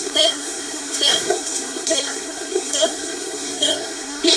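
Heart-monitor (ECG) style beeping: a short beep repeating a little under once a second, six times, over a steady low hum. A sharp knock comes near the end.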